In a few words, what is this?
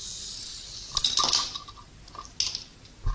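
handling noise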